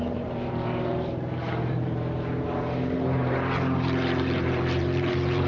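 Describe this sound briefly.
Pitts S-1S aerobatic biplane's engine and propeller running hard through an aerobatic routine, its pitch gliding up and down and its loudness swelling and fading as the plane dives, climbs and turns.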